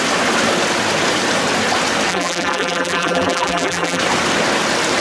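Steady, even rushing of running water.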